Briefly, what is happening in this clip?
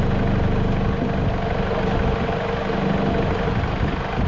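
Car engine idling steadily with a low hum.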